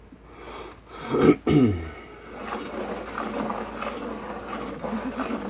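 Milk squirting from a goat's teats into a part-full bucket as she is hand-milked: a quick, uneven rhythm of frothy hissing streams. About one and a half seconds in there is a short, loud grunt that falls in pitch.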